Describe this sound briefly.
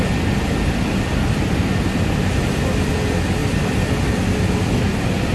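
Cabin noise of an Airbus A380-842 on its takeoff roll: the Rolls-Royce Trent 900 engines at takeoff thrust together with the rumble of the wheels on the runway, a loud, steady, deep roar.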